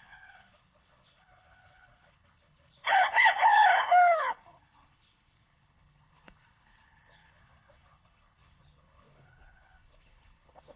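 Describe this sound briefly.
Rooster crowing.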